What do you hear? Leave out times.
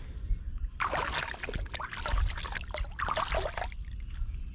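Water splashing and trickling.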